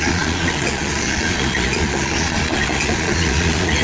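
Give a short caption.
Loaded coal hopper cars rolling past on the rails.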